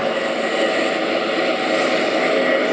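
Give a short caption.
Jet aircraft engine running steadily on the ground.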